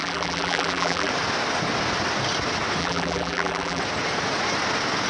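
Steady rushing road and wind noise of a moving vehicle, loud and even throughout, with no distinct knocks or rhythm.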